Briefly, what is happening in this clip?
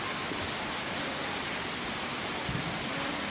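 Steady, even rushing noise.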